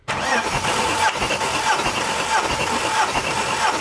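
Ford AU Falcon inline-six cranking on its starter motor without firing, with a rhythmic beat as each compression stroke comes round. The engine is spun with the fuel pump relay removed so that a compression gauge can read one cylinder, here building to about 230 psi. It starts suddenly about a quarter second in.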